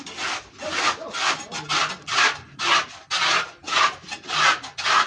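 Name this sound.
footsteps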